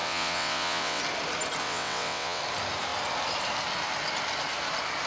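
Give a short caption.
HO-scale model train running along Märklin three-rail track: a steady mechanical whir of the small motor, gearing and wheels, with small clicks here and there as the wheels pass over the track.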